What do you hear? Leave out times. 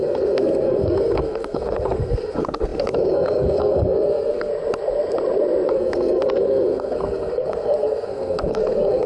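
Underwater ambience picked up by a submerged camera: a steady muffled rush of moving water, with scattered sharp clicks and pops throughout.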